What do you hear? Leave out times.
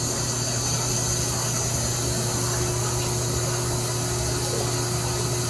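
Steady hum and hiss of a running distillation column and its pumps, with a watery, pump-like quality.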